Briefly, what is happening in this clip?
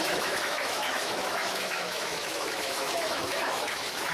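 Audience applauding in a hall, starting all at once and continuing steadily.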